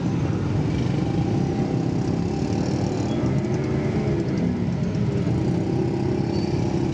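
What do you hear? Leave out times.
Small engines of a motorcycle and an auto-rickshaw running in slow stop-and-go traffic: a steady low mechanical drone.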